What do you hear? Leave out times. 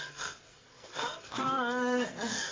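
A woman sobbing in distress: wheezing, gasping breaths.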